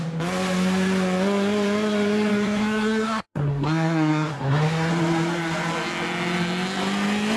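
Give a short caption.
Peugeot 206 rally car's engine running hard at high revs, its pitch dropping briefly and climbing again several times.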